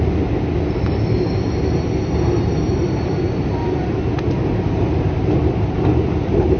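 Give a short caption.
Steady low rumble of a station escalator's machinery, with the noise of a large hard-walled station hall.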